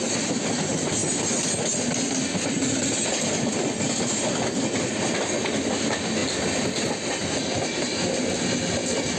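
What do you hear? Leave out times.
Loud, steady rail noise of passenger trains running side by side, heard through an open train door: wheels rumbling on the track with clickety-clack over the rail joints.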